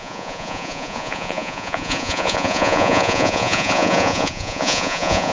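Mountain bike tyres rolling over a dirt and grass trail, a crackly rustle with scattered clicks and rattles, loudest in the middle.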